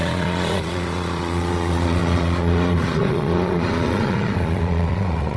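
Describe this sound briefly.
Dirt-track modified race car's engine lapping a dirt oval: it revs up along the straights and drops off into the turns, over and over.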